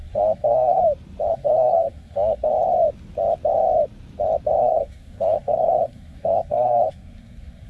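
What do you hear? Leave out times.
Spotted dove cooing.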